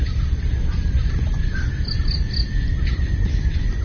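Three short, high bird chirps in quick succession about two seconds in, over a steady high-pitched insect drone and a low rumble.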